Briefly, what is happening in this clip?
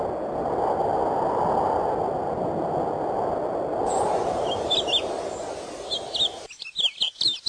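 Small birds chirping in quick twittering runs over a steady rushing background noise.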